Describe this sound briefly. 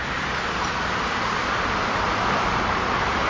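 Airbus A330-300's Rolls-Royce Trent 700 jet engines at taxi power.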